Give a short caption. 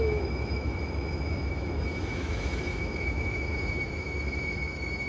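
Train wheels squealing against the rails in a steady high-pitched tone over the rumble of a moving train.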